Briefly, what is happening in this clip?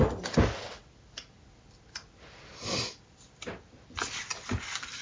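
A paper sticker sheet handled and stickers peeled off their backing.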